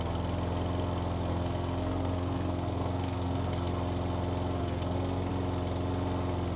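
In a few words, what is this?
lawnmower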